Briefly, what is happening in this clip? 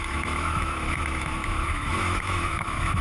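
Dirt bike engine running under varying throttle as the bike rides over rocky trail, with frequent knocks and clatter from rocks and the bike's chassis.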